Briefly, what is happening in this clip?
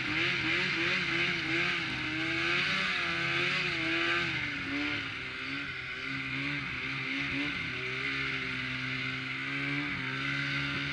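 Snowmobile engine running under way.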